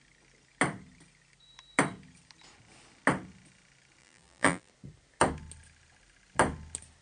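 Table tennis rally: a ping-pong ball struck back and forth, six sharp clicks a little over a second apart, with a short ring after each.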